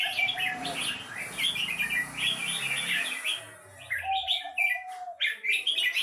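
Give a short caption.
Red-whiskered bulbuls singing.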